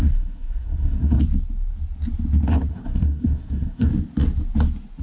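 Knife point pressed and twisted into an aluminium drink-can tab on a wooden cutting board, cutting an eyelet: irregular low thuds and knocks with a few sharp clicks and scrapes.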